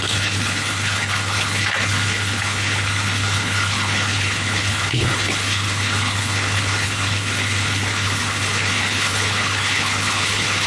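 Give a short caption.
A steady low hum with a faint high whine runs throughout. Over it come a handful of scattered small plastic clicks and knocks as a toy RC excavator's battery cover is opened and its battery handled.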